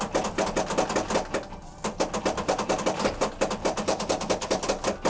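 Williams Earthshaker pinball machine clicking rapidly, about nine sharp clicks a second, with a short break about two seconds in.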